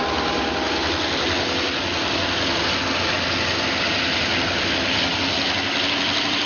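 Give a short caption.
Diesel-electric freight locomotives G532, S303 and B74 passing close by with their engines running, a loud steady mix of engine tones that drift slowly in pitch over rolling wheel noise.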